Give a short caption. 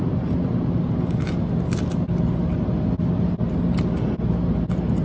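Steady machine hum of room equipment such as refrigeration or ventilation, with scattered light clicks and crunches from eating: a plastic fork on a foam tray, and chewing of lettuce and vegetables.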